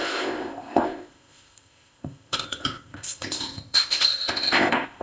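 A glass beer bottle's metal crown cap being pried off, followed by a run of sharp clinks of metal and glass on a table. One clink leaves a brief ringing tone like a struck glass.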